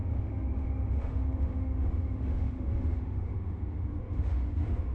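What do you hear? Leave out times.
Dennis Trident double-decker bus with a Cummins ISCe diesel and ZF gearbox under way, heard from inside the saloon: a steady heavy low drone with whining tones from the axle and driveline that drift up and down in pitch as the speed changes.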